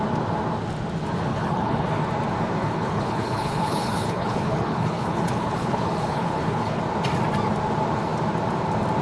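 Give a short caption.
Steady road and engine noise heard inside a car's cabin while cruising on a motorway.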